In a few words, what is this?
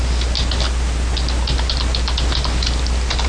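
computer keyboard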